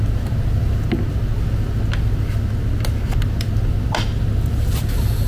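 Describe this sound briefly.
A steady low rumble, with a few sharp clicks scattered through it as a heavy power cord and plug are handled at the battery unit.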